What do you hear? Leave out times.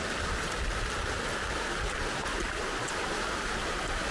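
Steady rushing water.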